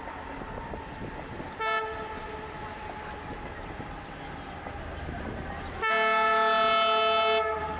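ALCO WDM3D diesel locomotive approaching with its engine rumbling steadily. It sounds its horn in a short toot about one and a half seconds in, then a long, loud blast of about a second and a half near the end.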